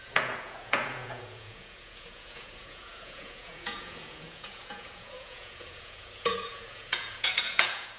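Stirring food in a stainless steel pot with a wooden spoon, over a faint steady sizzle. A metal spoon clinks sharply against the pot twice near the start, and there is a quick run of several clinks near the end.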